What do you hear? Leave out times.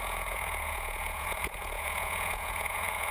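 Go-kart engine running at speed, heard from a camera mounted on a kart, its pitch rising and falling without a break.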